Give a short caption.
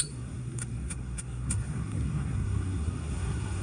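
Brushed-chrome 2003 Zippo lighter's hinged lid flicked open and snapped shut over and over.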